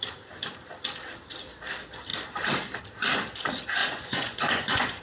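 Bamboo poles and strips knocking and clacking against each other as they are handled, in quick irregular hollow clacks about two or three a second.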